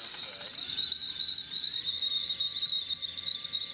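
Cordless drill driving a 3D-printed spool winch through its plastic planetary gears, the spool winding rope. The drill motor and gear train give a steady whine.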